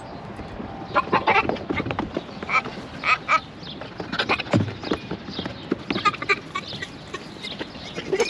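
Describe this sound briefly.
Nigerian Dwarf goats calling in short bursts, including a young buck kid making rutting buck noises, with scattered short knocks throughout.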